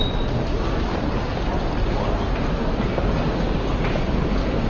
Düsseldorf, HBF, Haupteingangshalle - düsseldorf, hbf, haupteingangshalle
At the main entrance of the main station.
soundmap nrw: social ambiences/ listen to the people - in & outdoor nearfield recordings